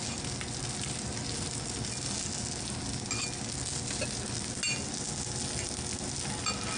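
Food sizzling steadily on a teppanyaki iron griddle while it is stirred and turned with metal spatulas, with scattered light clicks and scrapes. One sharp clink about four and a half seconds in is the loudest sound.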